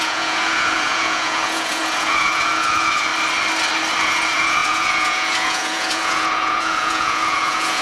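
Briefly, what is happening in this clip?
Hegenscheid 105 underfloor wheelset lathe running, its tool cutting the tread of a railway wheel: a loud steady hum under a wavering, squealing whine.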